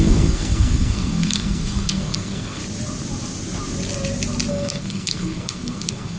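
Cat eating dry kibble from a plastic plate: irregular sharp, crisp crunches and clicks as it chews and picks up pieces, a few of them louder, about one and a half seconds in, around two seconds and again past five seconds.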